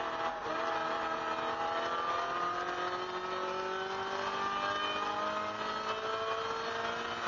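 1999 Mazda MX-5 Miata race car's four-cylinder engine, heard from inside the cabin, pulling hard in one gear with its pitch climbing steadily for about seven seconds, then dropping near the end as it shifts up. Road and wind noise run underneath.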